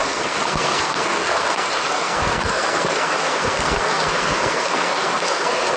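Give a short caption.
Steady rush of a shallow, rocky stream flowing over gravel.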